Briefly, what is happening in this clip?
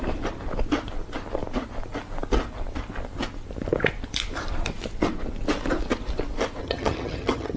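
Close-miked chewing and wet mouth clicks of someone eating soft cream mousse cake topped with chocolate cookie crumbs, with a few louder clusters of smacks.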